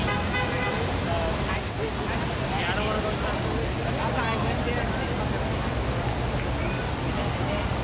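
Busy city-square ambience: a steady wash of road traffic with passers-by talking, their voices clearest near the start and around the middle.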